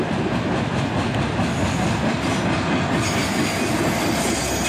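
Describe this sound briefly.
A double-stack intermodal freight train rolls past, its wheels clattering on the rails and squealing at times.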